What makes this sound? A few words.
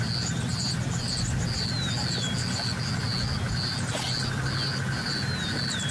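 insects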